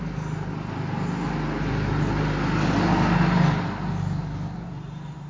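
A motor vehicle passing by, its engine noise building to a peak a little over halfway through and then fading away.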